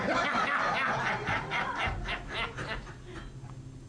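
A person laughing softly: a run of quick chuckles that starts just after the beginning and fades out over about three seconds.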